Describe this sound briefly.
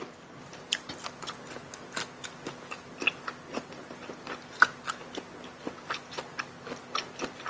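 Close-miked eating: a person chewing and crunching a spicy seafood papaya salad with crisp raw vegetables, with many small irregular crunches and mouth clicks.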